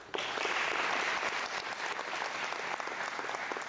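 Audience applauding, breaking out sharply about a third of a second in and going on steadily.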